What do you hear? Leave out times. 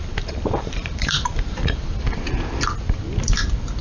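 Close-miked eating: chewing and biting into sour glazed donut with whipped cream and blueberries, with irregular sharp mouth clicks throughout.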